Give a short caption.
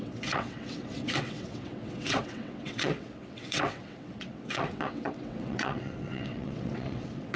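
Kitchen knife chopping vegetables on a wooden cutting board.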